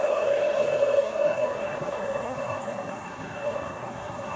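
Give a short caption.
The turbofan engines of an American Eagle Embraer E175 regional jet as it taxis: a steady whine over a broad rush, swelling and easing slightly as it passes.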